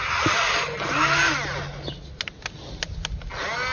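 Small electric motors of a radio-controlled construction model whirring, rising and then falling in pitch as they speed up and slow down, once about a second in and again near the end. A few sharp clicks come in between.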